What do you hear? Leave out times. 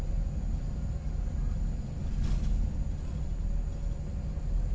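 Steady low rumble of a moving coach's engine and road noise, heard from inside the passenger cabin.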